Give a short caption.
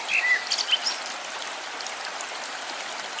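Maggi noodles sizzling in a non-stick pan as they are stirred.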